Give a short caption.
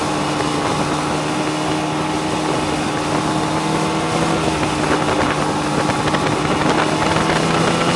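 Snowmobile engine running along a snowy trail.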